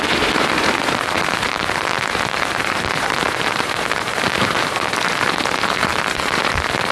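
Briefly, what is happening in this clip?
Steady rain falling, with a constant hiss and many close drops ticking sharply.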